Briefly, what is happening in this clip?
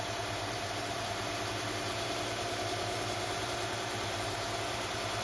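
Mercedes-Benz KE-Jetronic engine idling with a steady hum. The engine has a high-idle fault of about 1,500 RPM, with the idle control valve as the most likely culprit.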